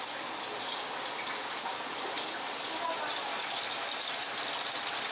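Kitchen tap running in a steady stream.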